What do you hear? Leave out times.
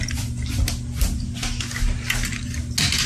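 Die-cast metal toy cars handled in a plastic bin: light clicks and knocks.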